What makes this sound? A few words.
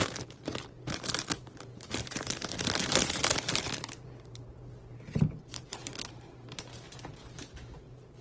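plastic packaging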